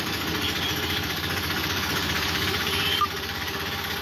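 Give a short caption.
Auto-rickshaw engine running steadily while under way in city traffic, heard from inside the open cabin. A few short, sharper sounds stand out now and then.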